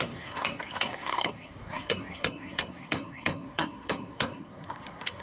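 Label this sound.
hammer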